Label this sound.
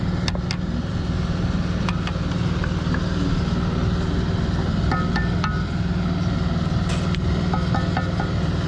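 engine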